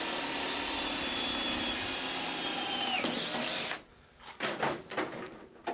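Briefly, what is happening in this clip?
Cordless drill running steadily as it bores a hole through a metal pipe clamped in a vise.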